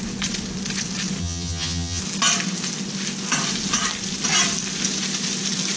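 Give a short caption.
Chorizo refried beans and bacon sizzling steadily on a hot Blackstone flat-top griddle, with a low rumble under the sizzle that fades and returns.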